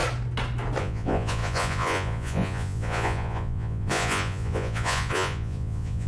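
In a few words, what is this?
toy blaster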